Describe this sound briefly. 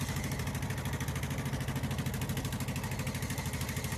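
Fishing boat's engine running steadily.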